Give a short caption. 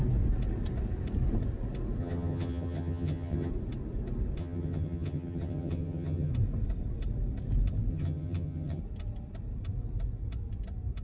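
Car road and engine noise heard from inside the cabin while driving at highway speed.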